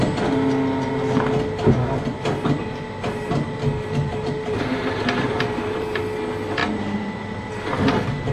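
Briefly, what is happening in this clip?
Steady machine hum with irregular metal clanks and knocks from a hydraulic hoof-trimming crush as a cow's hind leg is strapped and lifted.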